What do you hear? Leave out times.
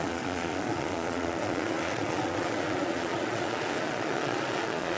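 A pack of dirt super late model race cars racing at speed, their V8 engines making a loud, steady, blended drone with no let-up.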